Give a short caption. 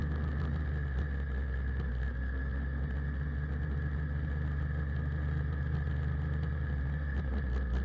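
Suzuki Hayabusa 1300 inline-four engine in a race car running steadily at low revs.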